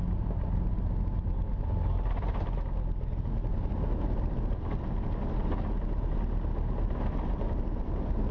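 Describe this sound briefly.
Sukhoi Superjet 100 cockpit during the landing rollout: a loud, steady low rumble of the engines and the wheels on the runway as the jet slows.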